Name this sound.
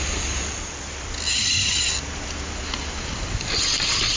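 fishing reel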